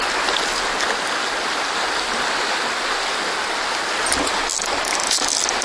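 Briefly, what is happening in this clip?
Steady rush of flowing river water.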